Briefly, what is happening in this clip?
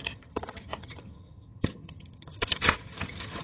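Blocks of gym chalk (magnesium carbonate) snapped and crumbled by hand.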